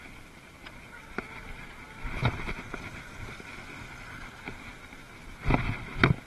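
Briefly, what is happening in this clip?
Electric mountain bike riding over a rough forest trail: a faint steady whine under knocks and rattles as the bike hits bumps.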